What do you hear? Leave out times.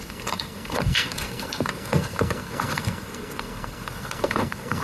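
Irregular sharp plastic clicks and rattles as a BMW E39's door window switch block is handled, its wiring connectors plugged in and the block fitted back into the door trim.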